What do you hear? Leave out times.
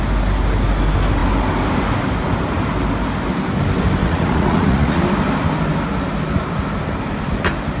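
Road traffic on a busy city street.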